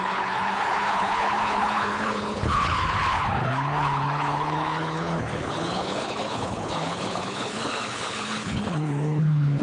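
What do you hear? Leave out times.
Rally cars driven hard: engines revving up and dropping back over and over as the drivers change gear and lift off.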